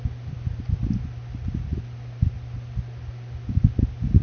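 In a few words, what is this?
taps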